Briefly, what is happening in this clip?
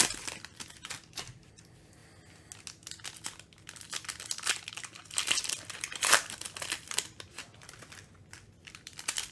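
Foil wrappers of Panini Mosaic basketball card packs being torn open and crinkled by hand, in irregular bursts with short quiet pauses between packs.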